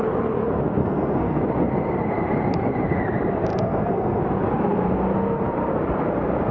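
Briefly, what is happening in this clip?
Go-kart running on a track, heard from onboard: a loud, steady rush of motor and wind noise, with the motor's pitch slowly rising and falling as the kart speeds up and slows for corners.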